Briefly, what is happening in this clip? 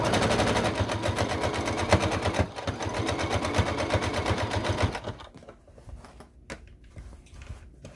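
Electric domestic sewing machine stitching a curved seam through two layers of fabric, the needle clicking in a fast, even rhythm.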